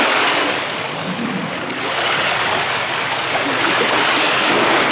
Soundscapes > Nature
Sea Sennheiser MKE 600
Shotgun recording with Sennheiser MKE 600 recorded with Zoom H-6.
CALM, OUTDOOR, SEA, AMBIENCE